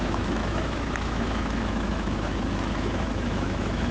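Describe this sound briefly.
Vehicle engine running steadily at low speed, a low even rumble, with a constant hiss of rain over it.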